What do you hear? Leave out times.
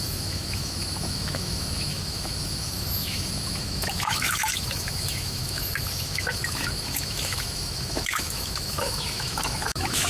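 Wet sloshing, squelching and small splashes as a large fish is gutted by hand in shallow stream water, with a few sharper wet slaps.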